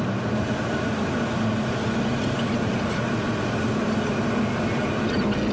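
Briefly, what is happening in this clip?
Steady road and tyre noise inside a car's cabin at highway speed in a tunnel, with a low, even hum underneath.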